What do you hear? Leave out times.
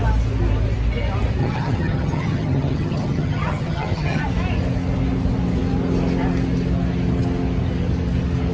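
Steady low engine hum with indistinct voices over it.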